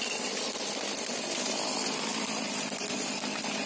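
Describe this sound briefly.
Outdoor work ambience: scattered sharp crackles and rustles over a steady hiss.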